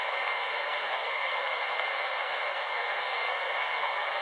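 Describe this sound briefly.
Steady hiss of band noise from a CB radio receiver on 27.555 MHz upper sideband, with no station speaking, and a faint steady whistle running through it.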